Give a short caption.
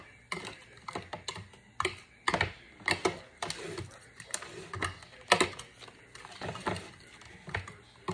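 A metal fork clicking and scraping against a glass baking dish while stirring flour and cornmeal, in irregular quick taps.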